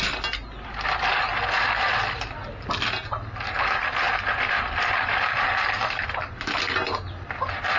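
Snail shells clattering in rapid bursts of clicks as handfuls are scooped from a plastic bowl and dropped into a pan. The clatter comes in several waves with short pauses between them, and there is a sharper click near the end.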